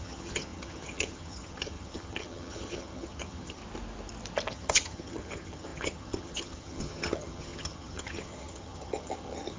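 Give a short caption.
Close-up chewing of soft, fluffy pancakes: wet mouth clicks and smacks.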